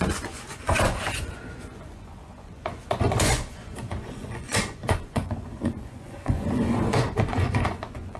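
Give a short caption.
Scattered clunks and taps of a plastic paper trimmer being set down on a craft mat and cardstock being slid into place against it.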